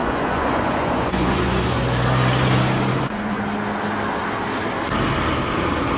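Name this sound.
vehicle horn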